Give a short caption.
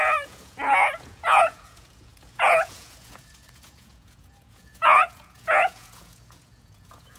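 Puppies yipping and whining in runs of rapid, high-pitched yelps.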